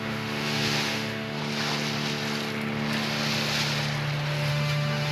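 Small fishing boat's motor running steadily under way, with the hiss of water rushing along the hull swelling and fading about once a second as the bow meets the waves.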